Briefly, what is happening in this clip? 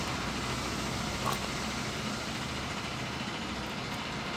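PAZ 320414-14 city bus running, heard from inside the cabin.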